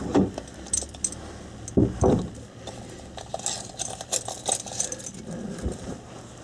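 Handling noises as a retractable steel tape measure is picked up and its blade pulled out: scattered clicks and light metallic rattles, with two louder knocks a little over one and a half seconds in.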